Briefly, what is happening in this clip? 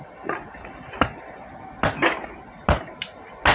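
Machete blade chopping and splitting bamboo: about a dozen sharp, irregularly spaced strikes.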